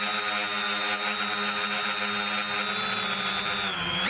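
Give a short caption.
Wooden-frame quadcopter's electric motors and propellers, heard from its onboard camera: a steady whine of several tones while it flies low.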